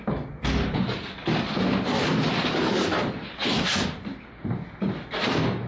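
A wooden door bangs about half a second in, followed by a run of loud thuds and scuffs.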